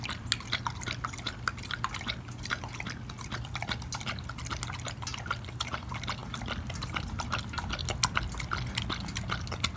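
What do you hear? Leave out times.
A dog lapping goat milk from a stainless steel bowl: a fast, steady run of wet tongue clicks against the liquid and the metal.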